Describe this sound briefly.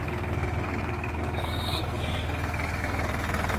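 Indo Farm 3048 DI tractor's diesel engine running steadily with an even, throbbing note.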